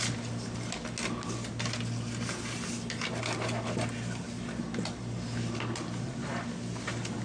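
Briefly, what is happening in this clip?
Paper rustling and crinkling in a hushed room, with scattered small clicks and knocks.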